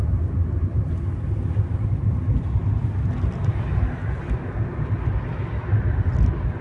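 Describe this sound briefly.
Car cabin noise on the move: a steady low rumble of engine and tyres on the road.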